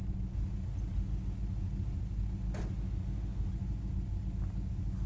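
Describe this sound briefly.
1995 Pontiac Firebird Formula's 5.7-litre LT1 V8, fitted with long-tube headers, idling steadily with a deep exhaust rumble.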